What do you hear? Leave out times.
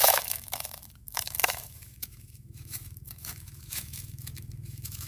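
A plastic toy shovel scraping up gravelly soil and tipping dirt and small stones into a plastic toy dump truck's bed, heard as separate crunching, rattling bursts.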